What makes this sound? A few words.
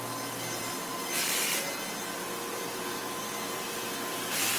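machinery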